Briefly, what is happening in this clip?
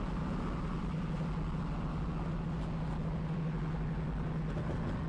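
Car engine and road noise while driving. The engine holds a steady, slowly falling note.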